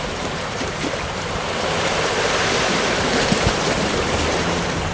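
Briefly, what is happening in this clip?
Wind buffeting the microphone over a steady wash of sea.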